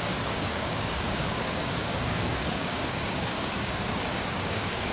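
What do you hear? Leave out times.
Steady rain falling in a thunderstorm.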